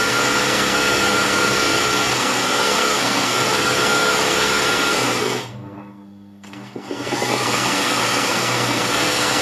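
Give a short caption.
Zigzag sewing machine running at speed, sewing a dense satin-stitch embroidery line, with a steady high whine.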